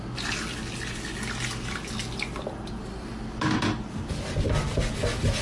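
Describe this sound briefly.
Boiling water poured from a pot onto raw chicken pieces in a bowl, a steady splashing pour.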